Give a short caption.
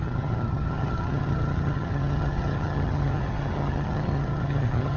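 Side-by-side UTV engines running at a steady pace, a constant low drone with a thin steady whine above it.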